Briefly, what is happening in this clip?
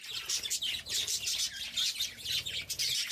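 Budgerigars chattering and chirping continuously, a dense warbling flock chatter with no pauses, with a few brief low thumps.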